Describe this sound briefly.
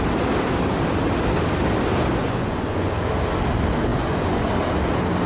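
Churning, rushing water of a strong canal current and boat wakes, with the low drone of passing boat engines underneath.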